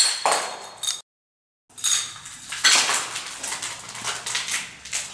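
Footsteps crunching over shards of a smashed porcelain toilet, the broken pieces clinking and scraping against each other in an uneven run, with a brief total cut-out of sound about a second in.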